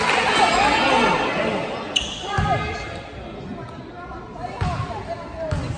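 A basketball bounced three times on a hardwood gym floor, dull thumps spread over the second half, as at a free-throw line. Crowd noise dies away over the first couple of seconds, and scattered voices echo in the large gym.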